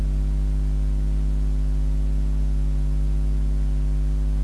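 Steady electrical mains hum with its overtones, constant and unchanging, with no other sound.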